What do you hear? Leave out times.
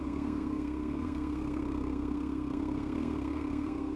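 Suzuki DR-Z400 single-cylinder four-stroke trail bike engine pulling steadily under load on a steep hill climb.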